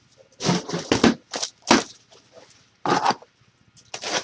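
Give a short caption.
Packaging being handled by hand: crinkling and tearing in repeated rushes.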